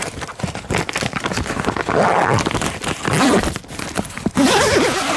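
Reinforced plastic greenhouse sheeting crackling and rustling as it rubs against the microphone. A few short squeaky pitched sounds come through near the middle and towards the end.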